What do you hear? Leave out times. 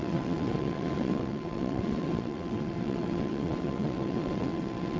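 Bix3 RC plane's electric motor and propeller running at a steady throttle, a high whine over wind rushing past the onboard camera.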